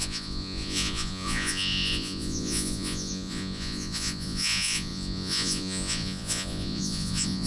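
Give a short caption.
Insects trilling steadily at one high pitch, with a few scattered sharp clicks and knocks.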